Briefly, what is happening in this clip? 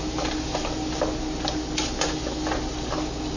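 A spatula stirring cubed pumpkin with onion and garlic in a frying pan.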